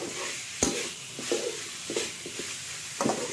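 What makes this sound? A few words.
stir-frying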